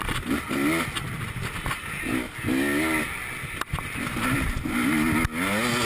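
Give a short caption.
Enduro motorcycle engine heard from a camera mounted on the bike, revving up and down again and again as the throttle opens and closes and the gears change, with short lulls where the throttle eases off. A few sharp knocks cut through.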